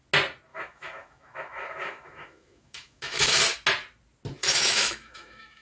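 Close-up handling noise from knitting: a knitting needle clicking and hands working pom-pom yarn with short light clicks and rustles. In the second half come two louder rustling scrapes, each about half a second long.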